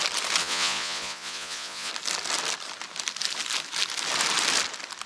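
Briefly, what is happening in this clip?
Black plastic garbage bag crinkling and rustling close up as it is pulled and pressed into a hood over the head.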